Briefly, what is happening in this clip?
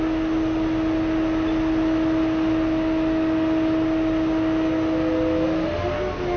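Large open-pit mining haul truck running with a steady whine over engine noise as it lowers its dump bed and pulls away.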